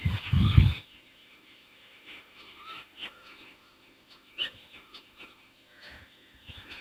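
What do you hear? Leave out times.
Distant birds chirping and calling at a low level.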